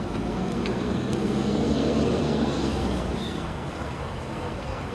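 An engine passing by at low revs, growing louder to a peak about two seconds in and then fading away.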